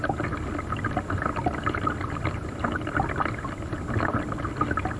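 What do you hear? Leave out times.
Lake water lapping and splashing around a small paddle boat, a continuous patter of small splashes.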